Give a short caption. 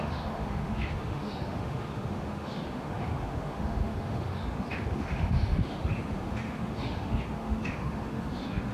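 Small birds chirping and calling over a faint steady outdoor background.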